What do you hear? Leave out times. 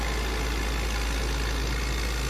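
Caterpillar 140K motor grader's diesel engine running with a steady low rumble as the grader moves off blading crushed rock, fading slightly as it draws away.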